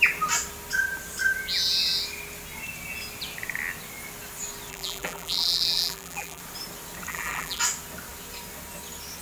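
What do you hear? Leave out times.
Several wild birds calling in native bush: scattered short chirps and whistled calls, including two buzzy calls.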